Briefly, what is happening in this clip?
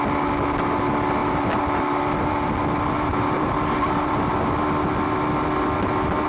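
Motorboat engine running under load while towing, over the rush of wind and water.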